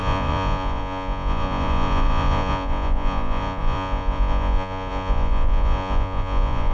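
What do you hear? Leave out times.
Quad bike engine running steadily as it rides along, its note shifting a little with the throttle, with some wind on the microphone.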